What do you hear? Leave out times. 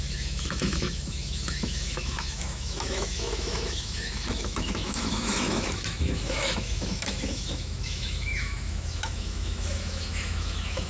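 Scattered light clicks, knocks and brief scrapes from a TV circuit board and its components being handled and turned over, over a steady low hum.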